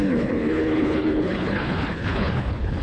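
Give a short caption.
Two-stroke KTM 300 TPI dirt-bike engine, heard from on the bike, revving up and dropping off again and again as it is ridden.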